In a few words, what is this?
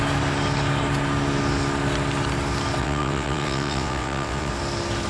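engine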